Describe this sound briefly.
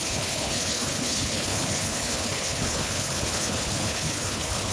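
Waterfall cascades pouring into a pool, making a steady rush of falling water.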